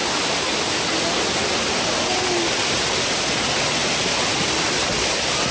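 Waterfall rushing steadily: an even, constant roar of falling water.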